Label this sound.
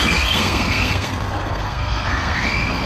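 RC car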